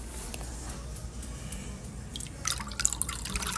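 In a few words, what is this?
pouring water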